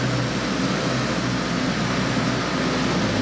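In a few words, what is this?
CNC router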